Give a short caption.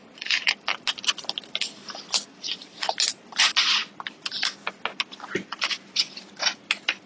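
A sheet of paper being folded and creased by hand, its flap pushed back into a pocket: irregular crisp crackles and short rustles, a few of them sharper.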